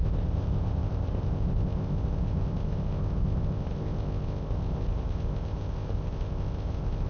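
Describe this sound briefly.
In-cabin sound of a 2014 Mitsubishi L200's 2.5 DI-D four-cylinder turbodiesel driving along, its note stepping up and down as it changes speed, over tyre noise on a wet road and rain hitting the windscreen.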